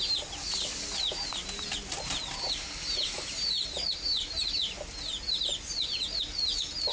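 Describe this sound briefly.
A brood of Muscovy ducklings peeping without pause.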